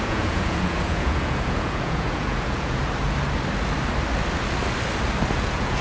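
Steady distant city traffic ambience: an even rushing hum with no distinct events.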